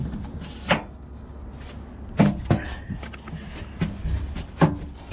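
Several sharp knocks and clunks, the loudest about a half, two and four and a half seconds in, over a steady low rumble.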